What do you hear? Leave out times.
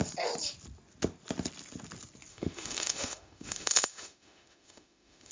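Sticky slime being squished and stretched in the hands, giving irregular crackling, popping and sticky clicking sounds.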